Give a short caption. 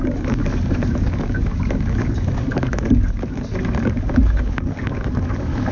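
Wind buffeting the microphone over the splash of paddle strokes and choppy water against a canoe's hull, with a few sharp knocks or splashes.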